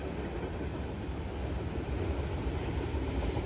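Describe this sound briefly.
Long mixed freight train of tank cars, boxcars, hoppers and gondolas rolling past: a steady rumble of steel wheels on rails.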